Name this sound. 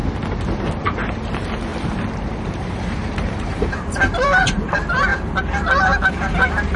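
goose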